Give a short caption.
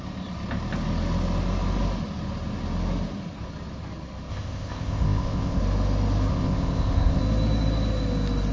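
JCB backhoe loader's diesel engine running as the machine works, its pitch rising and falling as it is throttled.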